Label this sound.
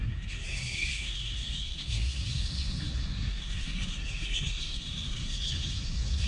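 kart tyres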